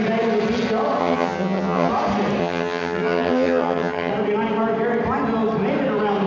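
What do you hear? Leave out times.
Engines of several compact stock cars racing on an oval track, their pitch rising and falling as they pass.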